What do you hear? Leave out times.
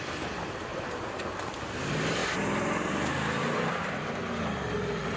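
2019 Ram 2500 Power Wagon's 6.4-litre HEMI V8 accelerating off-road, its revs rising in several sweeps.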